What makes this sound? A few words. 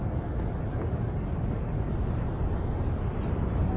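city traffic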